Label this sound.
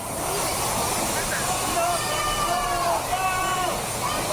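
crowd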